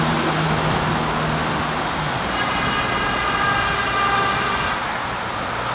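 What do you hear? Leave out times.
Road traffic noise.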